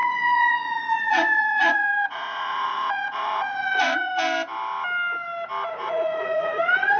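Fire department paramedic squad's siren sliding slowly down in pitch, then winding back up near the end, with several short horn blasts in between.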